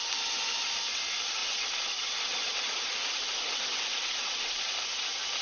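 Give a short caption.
Creality Ender 3 3D printer running mid-print: a steady, even hiss of its cooling fans.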